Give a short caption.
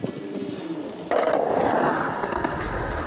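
Skateboard wheels rolling on concrete, broken by sharp clacks of the board popping and landing.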